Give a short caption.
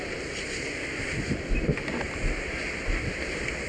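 A steady rushing noise.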